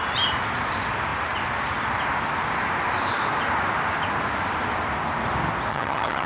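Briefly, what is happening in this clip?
Small garden songbirds chirping and twittering now and then, with a few brief clusters of calls, over a steady rushing background noise.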